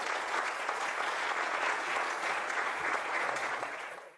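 Audience applauding, a dense, steady patter of many hands clapping that cuts off suddenly near the end.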